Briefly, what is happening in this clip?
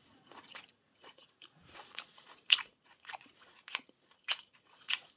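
Close-up chewing of boiled pork, crunching with many sharp, irregular clicks between the teeth.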